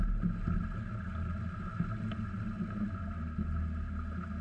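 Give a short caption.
Wind buffeting the microphone and water rushing along the hulls of a small trimaran sailing under spinnaker, with a steady faint hum underneath.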